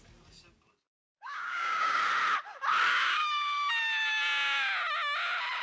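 A long, loud human scream starts about one and a half seconds in, breaks off for a moment, then carries on, sliding down in pitch and slowly fading.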